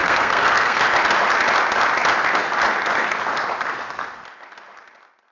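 Audience applauding: many hands clapping together, fading away about four and a half seconds in.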